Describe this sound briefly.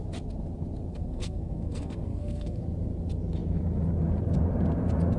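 Low outdoor rumble growing steadily louder, with faint scattered clicks over it.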